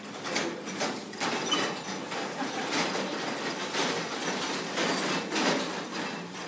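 Metal scaffold tower rattling and clanking as it is pushed across the floor, many loose metal knocks and clatters in a rough stream over a steady low hum.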